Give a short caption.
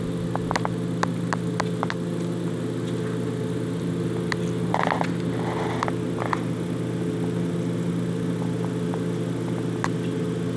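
Husky chewing a whole raw chicken, crunching bones.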